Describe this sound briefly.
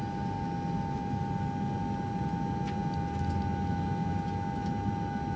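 Airbus A320 cabin noise on approach: a steady low roar of the jet engines and airflow, with a constant whine riding above it.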